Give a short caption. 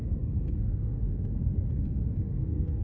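Road noise inside a moving car: a steady low rumble of tyres on rough city pavement.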